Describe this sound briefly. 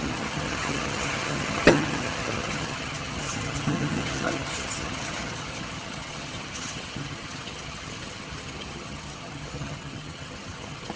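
Steady outdoor background hiss.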